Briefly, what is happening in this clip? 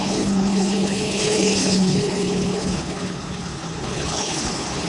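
Slow-moving road traffic: car and motorcycle engines running close by over a steady hum and hiss, with a louder pass now and then.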